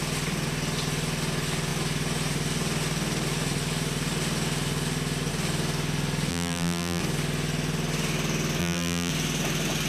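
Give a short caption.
Small engine-driven water pump running steadily at a constant speed, an even unbroken hum.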